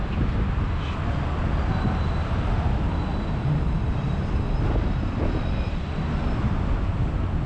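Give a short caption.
Steady city street ambience: a continuous low rumble of traffic noise with no distinct events.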